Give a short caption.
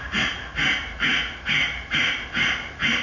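Kapalabhati breathing.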